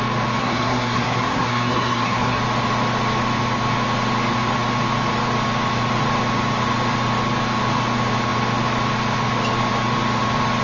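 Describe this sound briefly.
Steady hiss of a lampworking bench torch flame over a constant electrical hum.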